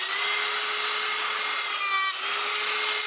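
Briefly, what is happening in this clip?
Handheld rotary tool with a small abrasive sanding bit grinding over carved wood: a steady high motor whine that dips and wavers slightly as the bit bears on the wood, over a rough sanding hiss.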